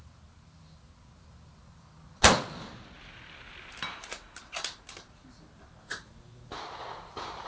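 A single shot from a Bergara HMR Pro bolt-action rifle in 6.5 Creedmoor about two seconds in, the loudest sound by far, with a short ringing tail. A second or so later comes a quick run of sharp metallic clicks as the bolt is worked to eject the case and chamber the next round.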